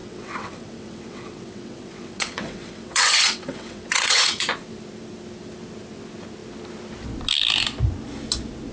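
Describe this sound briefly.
Metal tools clinking and a few short rasping scrapes while a bottom bracket is threaded into a bike frame's bottom bracket shell and tightened with a bottom bracket tool and wrench.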